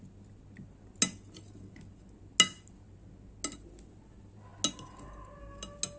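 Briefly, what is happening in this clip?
Metal spoon clinking against an amber glass soup bowl while eating.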